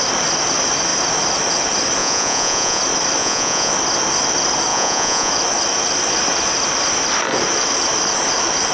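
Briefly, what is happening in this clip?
A steady, high, finely pulsing chorus of crickets on a summer night.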